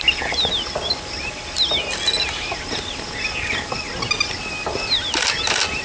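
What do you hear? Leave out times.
Birds chirping: many short, faint chirps and whistles from several birds, over a steady high-pitched pulsing in the background.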